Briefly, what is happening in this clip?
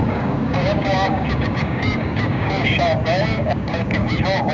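Dassault Falcon 50's turbofan jet engines at power through a touch-and-go climb-out. The sound grows steadily louder as the jet comes toward and over the listener, with a high turbine whine that falls in pitch as it passes.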